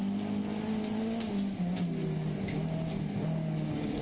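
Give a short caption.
Saab rallycross car's engine on individual throttle bodies, heard from inside the cockpit at race pace. The engine note climbs and drops over and over through gear changes and lifts.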